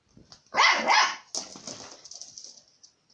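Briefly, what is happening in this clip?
Bedlington terrier puppy barking.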